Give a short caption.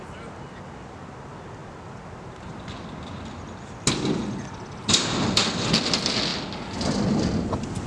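Stunt scooter wheels rolling over concrete ramps, with many sharp clacks and knocks from landings and the deck hitting the surface, over wind on the microphone.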